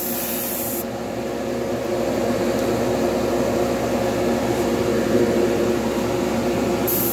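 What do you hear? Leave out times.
Airbrush hissing as it sprays paint.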